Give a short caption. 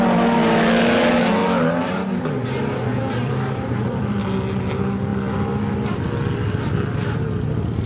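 Autocross race cars running flat out on a dirt track, several engines revving together.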